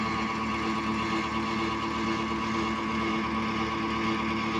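Tractor engine running steadily at an even pitch, working to pull its trolley stuck in mud.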